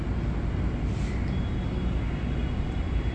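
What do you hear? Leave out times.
Steady low background hum.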